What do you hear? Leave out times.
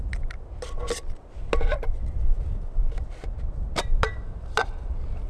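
Clinks, clicks and knocks of a Jetboil-style backpacking stove cook set being unpacked and fitted together: the cook cup, lid, burner and fuel canister handled and set down on rock. The knocks are irregular and scattered, over a low rumble.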